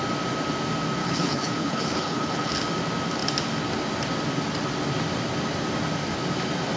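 Steady fan-like air-handling noise with a faint high steady tone running through it, and a few faint light clicks about one and a half to three and a half seconds in, consistent with plastic tubing connectors and stopcocks being handled.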